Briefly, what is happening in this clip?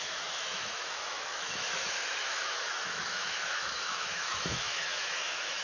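A steady rushing noise.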